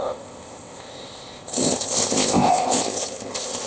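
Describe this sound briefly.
A plastic bottle held under the water in a rain barrel, filling with rainwater.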